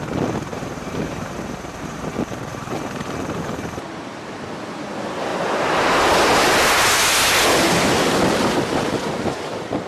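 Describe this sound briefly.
Military aircraft operating on a ship's flight deck.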